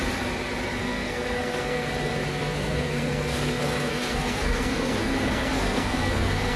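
Roborock S5 robot vacuum running: a steady whir of its suction fan and brushes, with a faint high steady whine.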